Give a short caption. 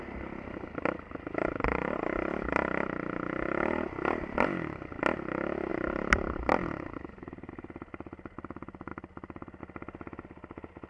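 Yamaha YFZ450 ATV's single-cylinder four-stroke engine revving up and down under load over rough ground, with many sharp knocks and clatter from the machine.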